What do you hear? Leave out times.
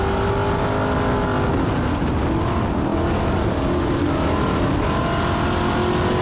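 Dirt-track stock car's engine heard from inside the cockpit, running hard under load.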